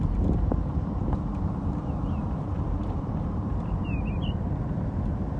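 Steady low rumble of a car driving along a road, road and engine noise with some wind on the microphone. A short high chirp sounds once about three and a half seconds in.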